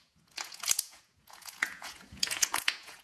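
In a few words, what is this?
slime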